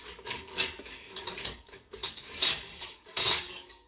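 Metal tongs clicking and scraping against a stainless steel pot and its wire steaming rack as a steamed lobster is lifted out, several separate clatters with the loudest, longest scrape near the end.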